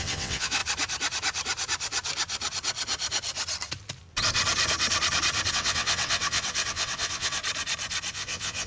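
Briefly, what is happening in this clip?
Hand pruning saw cutting through a wooden log in fast back-and-forth strokes, with two short breaks.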